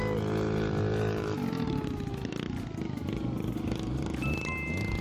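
Small 225cc drift-kart engine revving high, its pitch climbing and holding, then dropping away about one and a half seconds in as the kart runs off down the track, leaving a rougher, quieter engine note.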